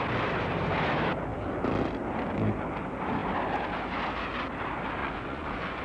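Hawker Hunter jet flying by, its jet noise a steady, even rush, with a sharp crack near the end.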